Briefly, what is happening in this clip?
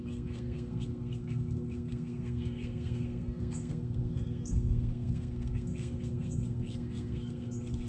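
Small backyard birds chirping, many short high calls and quick pitch slides scattered throughout, with light ticking and a steady low hum underneath.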